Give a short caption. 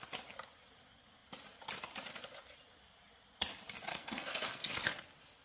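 Three sharp knocks.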